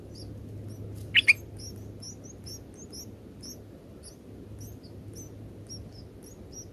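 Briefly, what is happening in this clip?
Red-whiskered bulbul nestlings begging for food.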